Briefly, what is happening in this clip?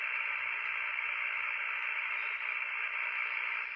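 Steady static hiss from a Yaesu FT-One HF transceiver's receiver, tuned on the 17-metre band with no station coming through, only band noise.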